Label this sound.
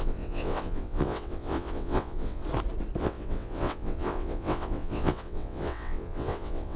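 ice chewing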